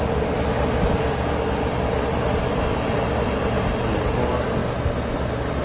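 Packaged rooftop HVAC unit's indoor blower running steadily. The compressor and condenser fan are not running, because the contactor is getting 24 volts but has not pulled in: a bad contactor.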